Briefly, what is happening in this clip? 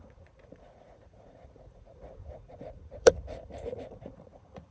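Rustling and handling noise from a hand-held camera or clothing, with a few small knocks.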